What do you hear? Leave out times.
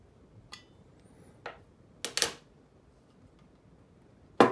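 Handling sounds of thin aluminium weather-vane parts being assembled: light clicks and ticks as a small cross key wrench turns a screw on the tail.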